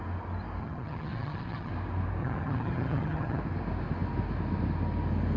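Via Rail passenger train passing in the distance, heard as a steady low rumble that slowly grows louder toward the end.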